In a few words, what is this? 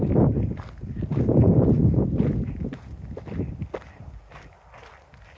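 footsteps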